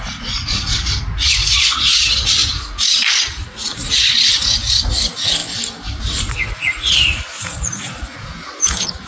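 Irregular crunching and rustling of footsteps through dry fallen leaves, over a low rumble. A few short bird chirps come in about seven seconds in and again near the end.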